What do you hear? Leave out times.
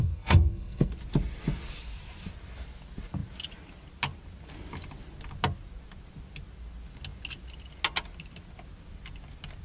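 Hand tools clinking and clicking against steering-wheel bolts and the quick-release hub as the wheel is bolted on: scattered, irregular sharp metallic clicks.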